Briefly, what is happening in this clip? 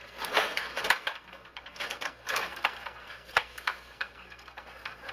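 Stiga Stanley Cup table hockey game in play: quick, irregular clacks and rattles as the rods are spun and slid and the plastic players knock against the puck and the table.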